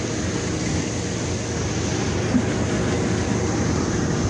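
Tractor engine running steadily nearby, a constant mechanical drone.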